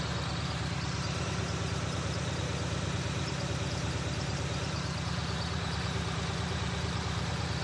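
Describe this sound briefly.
1936 Ford 21-stud flathead V8 idling steadily.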